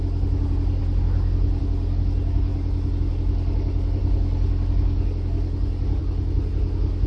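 Exhaust note of a 2010 Mazda3's four-cylinder engine through a Magnaflow aftermarket muffler, idling steadily with a deep, even rumble while still cold from a cold start.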